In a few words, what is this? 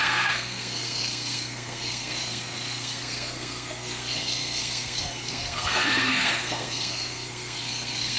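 bird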